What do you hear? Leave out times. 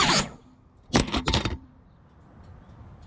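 FPV quadcopter's brushless motors and propellers, heard through its onboard camera.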